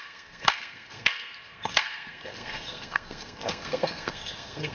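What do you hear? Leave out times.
Bamboo lathi sticks clacking hard against each other in sparring.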